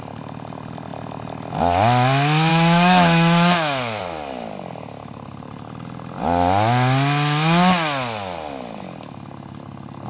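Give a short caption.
Gasoline chainsaw bucking an oak top into blocks.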